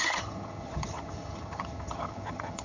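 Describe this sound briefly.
Canon Prima Junior S Macro compact film camera firing: a sharp shutter click.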